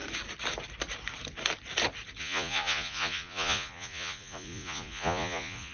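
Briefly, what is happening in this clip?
Soft paper rustling and scraping as a card is slid into a paper pocket in a handmade junk journal and its pages are handled, with many small light clicks and taps.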